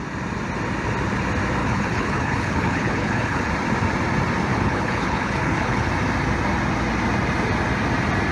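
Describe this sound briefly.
DB Cargo Vectron class 193 electric locomotive hauling a freight train away: a steady rush of its running equipment and rolling train.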